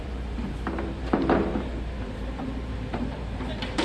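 Komatsu excavator's diesel engine running steadily under a few sharp knocks and clanks. The loudest clank, with a short ring, comes about one and a half seconds in, and another knock comes near the end.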